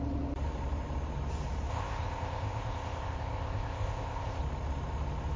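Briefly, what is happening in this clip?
Fire engine's diesel engine idling: a steady low rumble with a faint hum on top.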